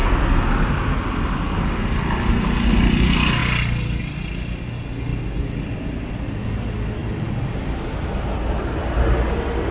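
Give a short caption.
Street ambience with a steady low rumble of road traffic. A vehicle passes by.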